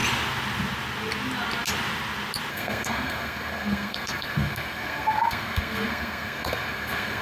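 Computer keyboard keys clicking irregularly as a web address is typed in slowly, with sharper clicks about two seconds in and near the end.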